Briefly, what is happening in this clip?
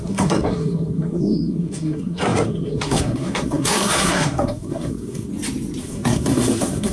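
6 mm solar cable being pulled through the gap above the ceiling panels: a run of short scrapes, rustles and knocks against the panels over a steady low hum.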